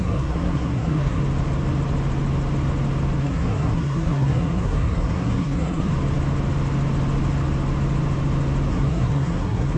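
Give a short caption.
Helicopter engine and rotors running steadily, heard from inside the cabin as a constant loud noise with a steady low drone.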